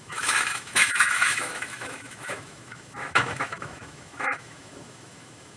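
Trading cards and torn foil pack wrappers rustling and sliding as they are handled on a table, a couple of seconds of rustling followed by a few shorter rustles and one light click.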